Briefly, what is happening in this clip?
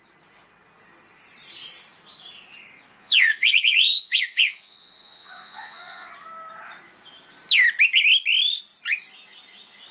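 Orange-headed thrush singing.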